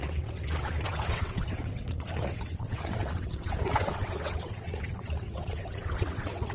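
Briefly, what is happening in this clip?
Water splashing and sloshing irregularly in shallow muddy floodwater as hands and feet churn through it, over a steady low rumble.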